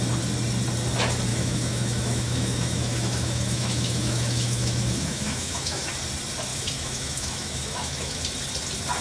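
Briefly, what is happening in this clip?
Water running steadily from a bathroom tap.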